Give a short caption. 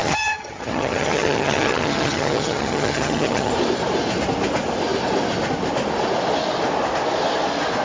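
A diesel-hauled passenger train passes close by.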